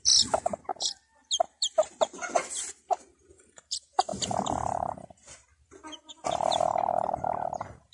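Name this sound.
chicken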